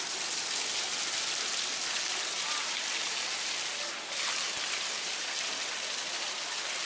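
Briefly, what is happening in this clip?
Water pouring from a chute and splashing steadily, a continuous rain-like hiss of falling water.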